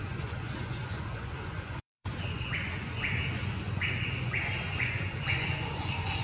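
Insects calling outdoors: a steady high-pitched whine with repeated short buzzy pulses, each about half a second long, over a low background rumble. The sound cuts out briefly about one and a half seconds in.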